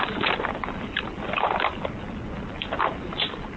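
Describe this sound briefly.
A man eating.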